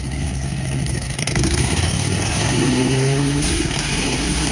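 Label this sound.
motorcycle engine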